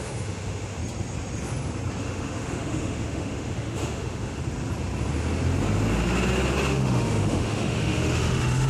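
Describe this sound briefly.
Steady street traffic and roadworks noise.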